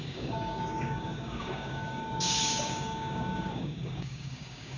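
CNC router spindle running with its bit cutting door-panel grooves into an MDF sheet: a steady whine over a low machine hum, with one brief loud hiss about two and a half seconds in.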